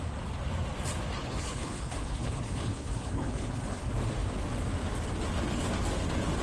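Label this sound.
diesel locomotive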